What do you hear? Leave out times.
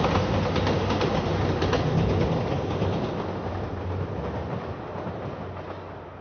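JR Shikoku 2700 series diesel limited express train passing: engine hum and wheel noise build up, peak with a clatter of wheels over rail joints.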